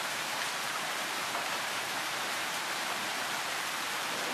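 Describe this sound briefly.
Hailstorm: hail and rain pelting the ground, leaves and pavement in a steady, dense hiss.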